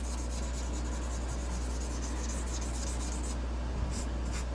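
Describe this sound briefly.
Ohuhu alcohol marker scratching across paper in long back-and-forth colouring strokes.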